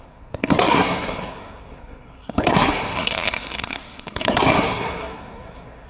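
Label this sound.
firework cake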